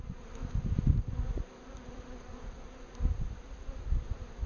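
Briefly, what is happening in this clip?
Swarm of honeybees humming steadily at close range as they crowd over the hive's top bars.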